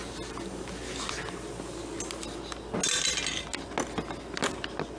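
Handling noise as a camera is moved and set in place: a faint hum at first, then a rustling clatter about three seconds in, followed by several sharp clicks and clinks.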